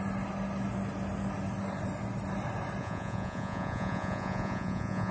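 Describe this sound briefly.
Oxy-fuel gas welding torch burning steadily, heating the compressor's pipe joints to unbrazе them, with a steady low hum underneath.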